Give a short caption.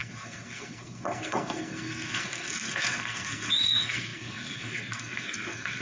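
Light clicks and knocks of cookware being handled.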